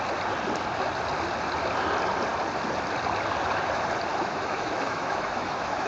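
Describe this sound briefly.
River water running steadily past, an even rushing burble of the current.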